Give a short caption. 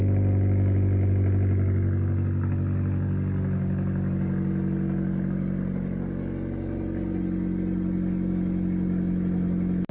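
Cold start of a 10th-generation Honda Civic Si's 1.5-litre turbo four-cylinder, running through a catless downpipe, front pipe and race catback exhaust. The engine starts up suddenly and settles into a loud, steady high idle.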